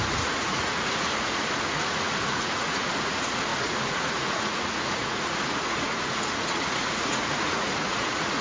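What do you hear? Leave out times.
Steady, heavy rain falling, an even dense hiss of raindrops.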